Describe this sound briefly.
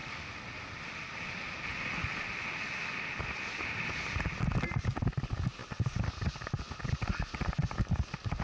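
Wind rushing over an action camera's microphone during a paraglider's final low glide, a steady hiss.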